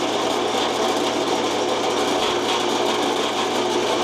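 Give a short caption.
Drill press running steadily at high speed with an endmill in the chuck, set up to plunge-mill a wooden block: a constant motor hum with several steady higher tones.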